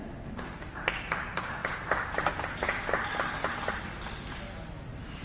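Sparse applause from a small crowd: a few people clapping for about three seconds, then dying away.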